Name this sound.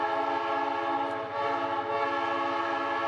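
train horn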